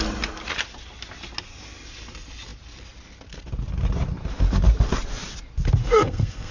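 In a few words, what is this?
packing tape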